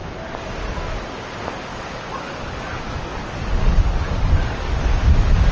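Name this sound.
wind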